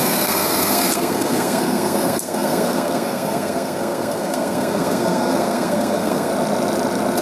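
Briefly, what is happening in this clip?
Giant clams and horned turban shells sizzling as they grill, a steady hiss with a scattering of sharp pops and cracks.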